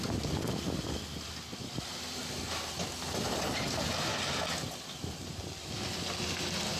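Heavy tow truck's diesel engine running steadily while it drags a derelict bus on a tow boom, with clanks and a louder rush of noise for about a second and a half around the middle.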